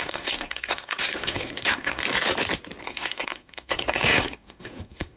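A plastic trading-card pack wrapper being torn open and crinkled by hand, a run of crackling rustles that dies down about four seconds in.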